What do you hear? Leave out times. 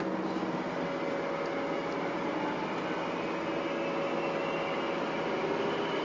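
Hankyu electric commuter train heard inside its leading car as it pulls out and gathers speed: a steady running hum and rolling noise, with whining tones from the drive that rise slowly in pitch.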